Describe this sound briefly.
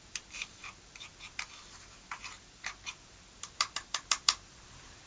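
A thin metal tool scraping and crumbling pressed eyeshadow in its plastic compact: faint scattered scratches and small clicks.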